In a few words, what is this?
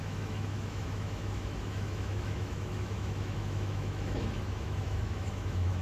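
waterfall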